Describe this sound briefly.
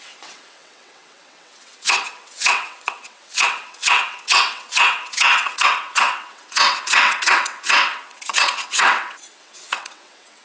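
Kitchen knife chopping on a wooden cutting board, slicing ham sausages.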